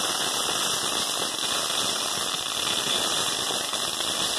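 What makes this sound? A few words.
firework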